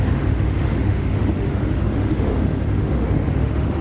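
Many motorcycle engines running together at low speed as a column of motorbikes rolls slowly past close by, a steady dense engine sound with no single machine standing out.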